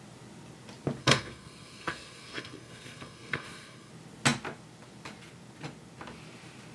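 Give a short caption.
Plastic retaining clips of a Dell Latitude 3540 laptop's palm rest snapping loose as a plastic pry tool is worked along its edge.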